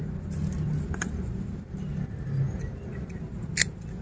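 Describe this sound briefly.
Irregular small clicks and scrapes of a metal hobby knife cutting and prying at the aluminium wire and plastic tape binding a bonsai graft.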